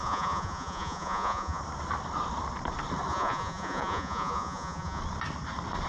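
Steady low rumble of wind on the microphone, with scattered light clicks and taps as a spinning rod and reel are handled.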